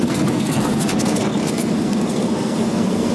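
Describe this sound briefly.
Car engine running loudly through its exhaust.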